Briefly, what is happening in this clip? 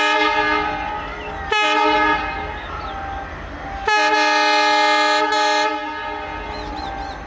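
Indian Railways diesel locomotive horn sounded repeatedly as the train approaches.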